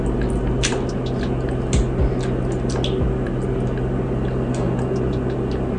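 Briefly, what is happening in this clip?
Kitchen tongs turning chicken breasts in a thick cream sauce in a cast-iron skillet: soft squelching with scattered light clicks of the tongs against the pan. A steady low hum runs underneath.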